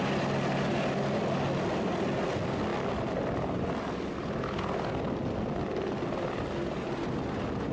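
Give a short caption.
Airbus AS350 (AStar) single-engine helicopter taking off, its turbine and main rotor running loud and steady as it lifts off the pad.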